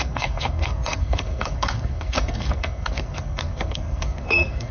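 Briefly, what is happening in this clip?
Foam-topped ink blending tool being tapped and dabbed against the edges of a die-cut paper sticker to ink them.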